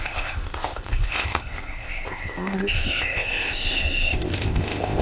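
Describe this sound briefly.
Stray cats and dogs crowding around food being handed out.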